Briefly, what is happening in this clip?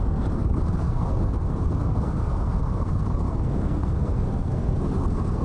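Wind rushing over the camera microphone from a moving car, with road noise underneath: a loud, steady, low rumble.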